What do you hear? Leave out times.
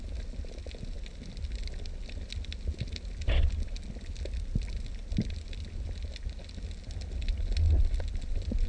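Muffled underwater sound picked up by a camera in its waterproof housing.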